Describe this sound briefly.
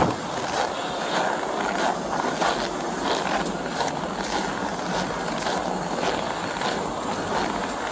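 Wind buffeting a body-worn camera's microphone.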